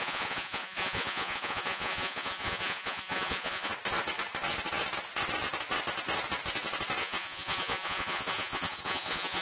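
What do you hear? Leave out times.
Consumer firecrackers going off in a rapid, continuous string of sharp bangs and cracks.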